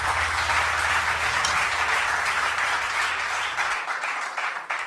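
Audience applauding, the clapping thinning out into scattered single claps near the end. A steady low hum from the stage underneath stops about four seconds in.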